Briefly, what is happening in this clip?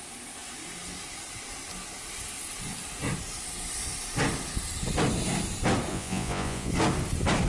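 Two GWR steam locomotives double-heading, Churchward Mogul 5322 and a Collett 3850-class 2-8-0, starting a train, heard from just behind a tender.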